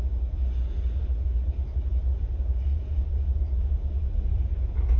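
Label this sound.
film soundtrack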